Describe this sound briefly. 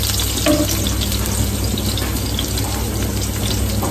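Chopped shallots and garlic sizzling in oil in a wok.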